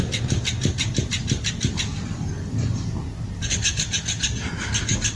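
Motorized flopping fish cat toy flapping, heard as faint rhythmic taps about three a second. The taps stop for about a second and a half midway, then start again.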